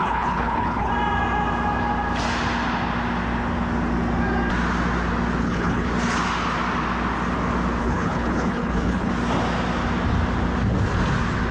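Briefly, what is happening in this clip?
Ice hockey play: frequent sharp clacks of sticks, puck and boards, with skate blades scraping the ice, over a steady hum in the rink.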